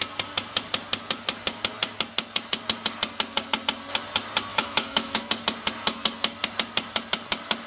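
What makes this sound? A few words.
glass tapping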